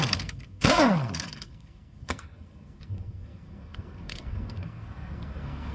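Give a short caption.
Pneumatic impact wrench on the scooter's CVT cover bolts: two short bursts, each dropping in pitch as the wrench spins down.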